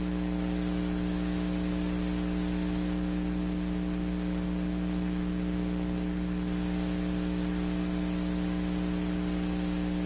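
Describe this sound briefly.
Steady electrical hum with faint hiss and crackle, unchanging throughout, the background noise of a blank film soundtrack.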